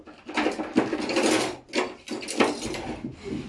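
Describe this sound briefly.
Irregular clattering and knocking of kitchenware: an electric hand mixer with its beaters, a plastic mixing bowl and a plate being handled and set down, in scattered bursts with short quiet gaps and one sharp knock in the later part.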